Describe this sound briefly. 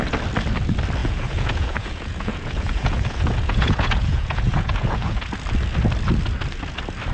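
Mountain bike riding fast down rocky dirt singletrack: wind buffets the microphone in a heavy, uneven rumble, while the tyres run over dirt and stones and the bike rattles and knocks over the bumps.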